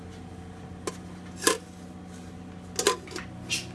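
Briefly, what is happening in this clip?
A few light metal clinks of stockpot lids and serving spoons.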